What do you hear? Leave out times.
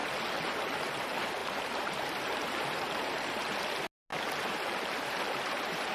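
Shallow, fast-flowing rocky stream rushing and splashing over stones: a steady, even rush of water.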